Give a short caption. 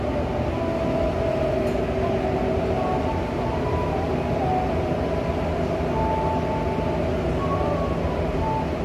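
Seoul Metro Line 3 subway train with GEC chopper control, running on the line and heard from inside the passenger car: a steady rumble of wheels and running gear.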